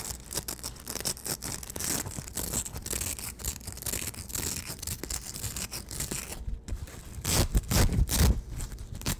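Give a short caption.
Hook-and-loop (Velcro) straps being ripped apart fast and repeatedly, right against the microphone.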